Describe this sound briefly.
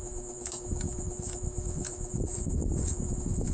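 Electric fan running.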